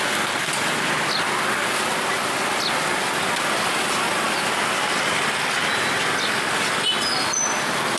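Busy street-market ambience: a steady hubbub of background voices mixed with road traffic, with a few light clicks and one brief sharp high-pitched sound near the end.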